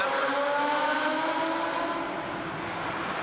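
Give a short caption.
A Ferrari sports car's engine accelerating hard through the gears several times, each run a rising pitch that drops at the upshift, over tyre and road noise.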